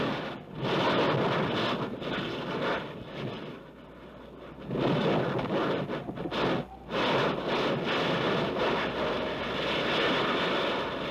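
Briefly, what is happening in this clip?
Lava fountaining and spattering from an erupting volcanic vent: a loud rushing noise that surges and falls back unevenly.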